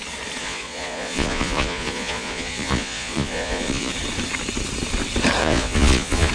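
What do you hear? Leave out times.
Mountain bike rolling over dirt, leaves and rocks: tyre crunch with rattling knocks and clicks from the bike, and wind rumbling on the camera microphone.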